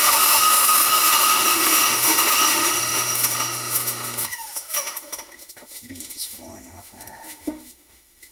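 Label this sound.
coffee grinder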